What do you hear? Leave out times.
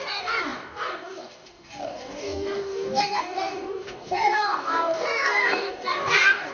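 Many young children talking and calling out at once, a continuous hubbub of small voices.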